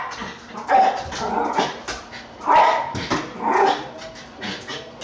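A dog barking in an uneven run of about six sharp barks, worked up at eggs being cooked, which the owner says she always hates.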